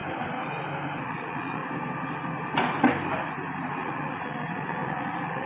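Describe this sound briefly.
JCB 3DX backhoe loader's diesel engine running steadily under digging load, with a steady hydraulic whine.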